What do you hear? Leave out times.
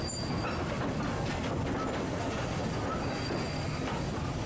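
GNR V class 4-4-0 steam locomotive No.85 Merlin rolling slowly along the track, heard from its own footplate as a steady rumble and clatter of wheels on rails.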